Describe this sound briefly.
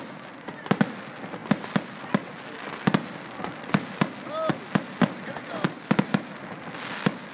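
Aerial fireworks display.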